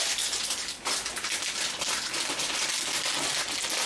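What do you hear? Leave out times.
A clear plastic bag of LEGO pieces rustling and crinkling as it is handled, in irregular bursts, with small clicks of plastic parts.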